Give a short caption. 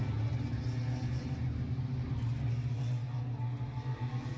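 A pack of stock rod race cars lapping an oval track, their engines running hard together in a loud, steady drone.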